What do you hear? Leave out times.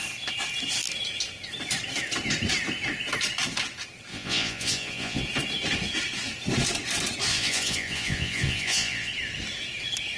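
Wild songbirds chirping in runs of quick repeated notes, over scattered clicks and knocks.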